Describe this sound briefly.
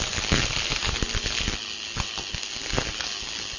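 MIG welding arc on aluminium sheet with AlMg5 filler wire, fed by an EWM Picomig 180 Puls welder: a steady, dense crackle with a thin high whine above it.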